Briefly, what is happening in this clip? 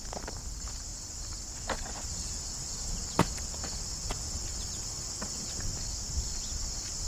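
A steady high drone of insects chirring.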